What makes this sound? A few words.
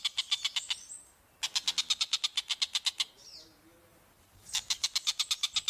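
dollarbird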